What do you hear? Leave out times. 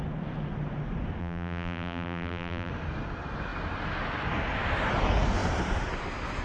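Wind rushing over a bicycle-mounted action camera's microphone while riding, with steady road and tyre noise underneath.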